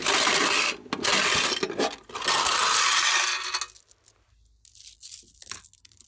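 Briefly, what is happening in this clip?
Sprinkles and small plastic charms rattling in their containers and pattering into a glass dish of slime, in several bursts of rattling and clinking.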